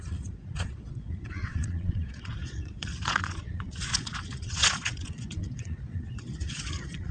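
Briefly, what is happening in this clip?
Dry leaf litter and twigs crunching and crackling in short, irregular bursts.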